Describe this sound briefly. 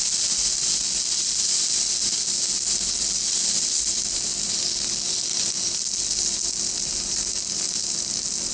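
Ayu (sweetfish) sizzling in oil on a steel teppanyaki griddle.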